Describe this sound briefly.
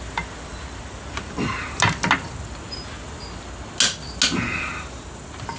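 Torque wrench and socket tightening the DT466E's cylinder head bolts to 110 ft-lb: short stretches of ratchet ticking and scattered sharp metallic clicks, a few of them much louder, the sort a click-type wrench gives as it reaches its set torque.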